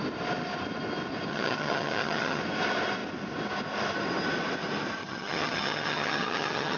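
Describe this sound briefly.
Class 66 diesel-electric freight locomotive, with its two-stroke V12 engine, pulling away under power, with a whine that climbs steadily in pitch as it gathers speed.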